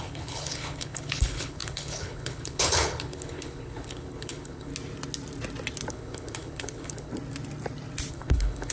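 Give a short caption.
Scattered, irregular sharp crackles and ticks over a low steady hum.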